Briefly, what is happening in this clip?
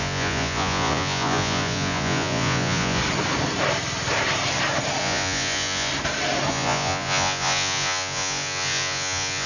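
High-pressure washer jet spraying water over a motorbike.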